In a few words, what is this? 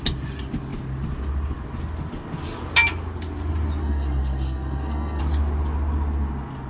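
traffic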